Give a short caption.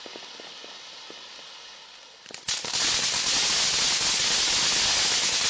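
Spartan Scream fireworks fountain spraying sparks with a steady hiss that carries several faint steady tones.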